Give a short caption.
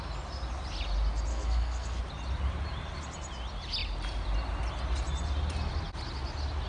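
Outdoor garden ambience: a steady low rumble of wind on the microphone, with small birds chirping on and off throughout.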